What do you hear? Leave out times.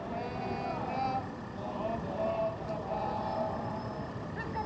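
Protest crowd chanting and shouting, many voices overlapping, over street noise.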